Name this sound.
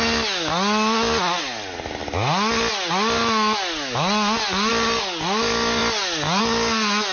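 chainsaw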